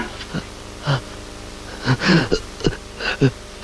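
A person's short non-speech vocal sounds: a handful of brief catches of voice and breath, scattered with gaps between them, with two sharp clicks about two and a half seconds in.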